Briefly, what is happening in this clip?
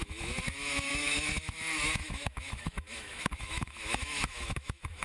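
Dirt bike engine revving up and falling away again and again as it is ridden hard around the track, heard through a helmet camera whose mount has worked loose, so the engine is buried in heavy low rumble and constant knocking and crackling.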